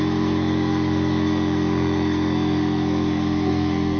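Motorhome water pump running with a steady hum, pressurizing the water system and pushing water from the tanks through the filter to the tap.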